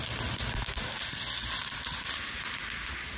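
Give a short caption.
Onions, dried red chillies and spices sizzling in hot oil in a carbon-steel wok as they are stirred, with scattered clicks and scrapes against the pan.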